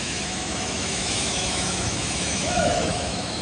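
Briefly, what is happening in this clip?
Steady hiss of welding gas flowing at a TIG-welded stainless steel pipe joint.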